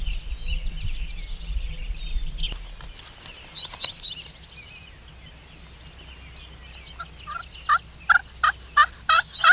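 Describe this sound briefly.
Roosted wild turkey gobblers gobbling: two gobbles, each a fast rattling run of about a dozen notes.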